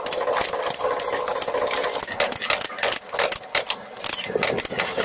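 Socket wrench ratchet clicking in quick, uneven runs as a 12 mm nut on the brake master cylinder is turned down.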